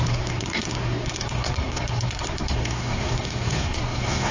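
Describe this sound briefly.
Wood fire crackling inside a steel cylinder tent stove during its first, curing burn.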